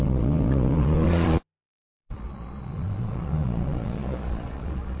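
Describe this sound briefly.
Dodge Durango SRT's V8 engine heard from inside the cabin, its pitch rising as the SUV accelerates.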